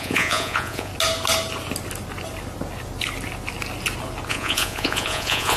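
Close-up eating sounds: chewing and biting on braised beef and rice, with sharp clicks of wooden chopsticks against a metal bowl, some followed by a brief ring. Near the end comes a louder, noisy stretch of about a second as rice is shoveled from the bowl's rim into the mouth.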